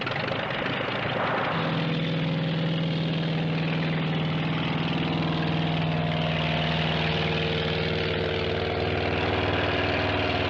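Piston engine of a Cierva autogiro running at a steady pitch, a constant drone that settles in about two seconds in over a background hiss.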